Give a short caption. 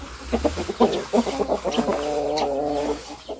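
Chickens clucking.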